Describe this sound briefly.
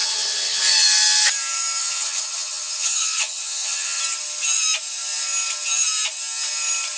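Heavy steel billet blocks knocked together and set down on a metal bandsaw table, several sharp clacks.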